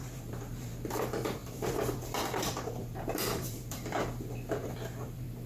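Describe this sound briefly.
Hands pressing and tugging at the plastic side cover of an XYZ Da Vinci 3D printer: irregular clicks, creaks and knocks of plastic as the cover, still held by a latch tab not yet released, resists coming off.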